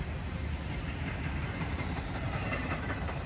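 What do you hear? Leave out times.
Union Pacific freight train passing close by.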